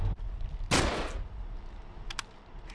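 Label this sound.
gunshot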